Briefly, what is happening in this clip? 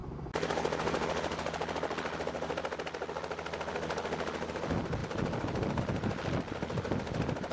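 Light helicopter in flight heard from inside the cabin: a steady low drone of rotor and engine.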